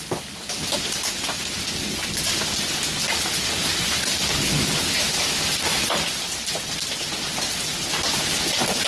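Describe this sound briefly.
Heavy rain falling steadily on a lawn, driveway and pavement, with many close drops ticking sharply and irregularly over the rushing.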